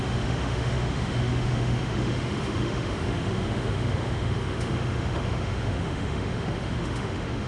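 A steady low engine drone, a little louder in the first couple of seconds, over a background of outdoor noise.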